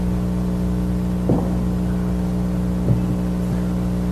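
Steady electrical mains hum in the audio system, with two faint short knocks about a second and a half and three seconds in.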